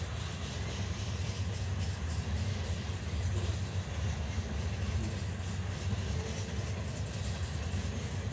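Freight train of covered hopper cars rolling slowly past, a steady low rumble of steel wheels on the rails with faint scattered clicks.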